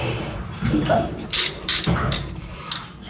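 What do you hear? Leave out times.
Metal-on-metal knocks and clinks as a bronze raw water pump is worked into place on a Detroit 60 Series marine diesel.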